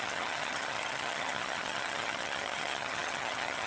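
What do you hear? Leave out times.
Detroit Diesel Series 60 14-litre diesel engine running, heard close up in the open engine bay; it has been rebuilt with its rods and pistons rebalanced and is described as one of the smoother-running 14 liters.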